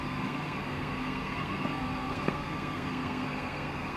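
Steady low hum and hiss of room tone, with two faint clicks, about halfway through and again near the end.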